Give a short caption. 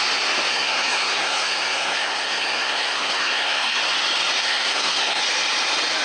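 Steady rolling noise and hiss of a charter train's coaches moving slowly past on the rails.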